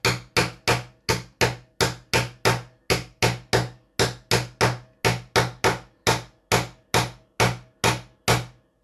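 Hammer tapping a 12 mm aluminium rod into a tight-fitting 3D-printed plastic grip: an even run of sharp knocks, about three to four a second, that stops about eight and a half seconds in. The rod is being press-fitted without glue.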